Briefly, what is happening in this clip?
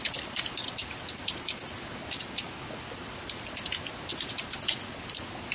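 Typing on a computer keyboard: irregular runs of quick keystroke clicks.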